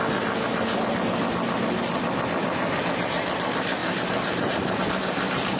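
A vehicle engine idling steadily, with an even rapid pulsing and a low hum.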